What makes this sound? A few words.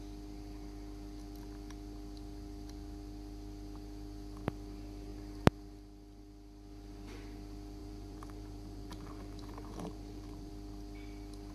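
hum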